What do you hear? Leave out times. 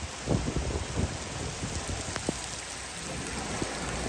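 Heavy downpour pouring onto a flooded street, with scattered sharp taps of drops.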